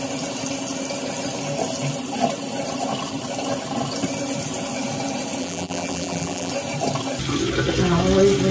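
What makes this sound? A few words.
water tap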